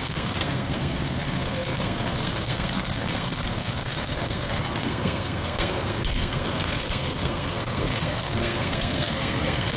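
Lamb loin steaks sizzling in oil on a hot flat-top griddle, a steady frying hiss. A few sharp clicks sound a little past the middle.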